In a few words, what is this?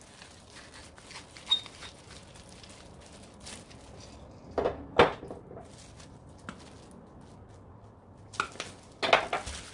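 plastic glove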